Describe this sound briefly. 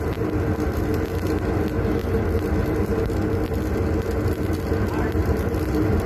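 Stick-welding arc crackling steadily and without a break as a bead is laid, over a steady machine hum.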